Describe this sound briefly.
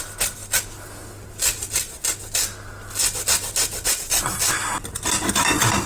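Peel of a large mandarin being grated on a flat metal hand grater: runs of quick rasping scrapes, with a couple of short pauses.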